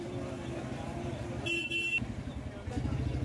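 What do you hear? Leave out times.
Busy street ambience: crowd voices.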